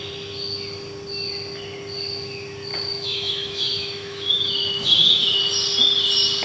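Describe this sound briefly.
Dense birdsong: many small birds chirping and twittering without pause, over a steady hum.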